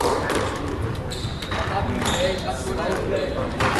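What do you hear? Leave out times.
A squash rally.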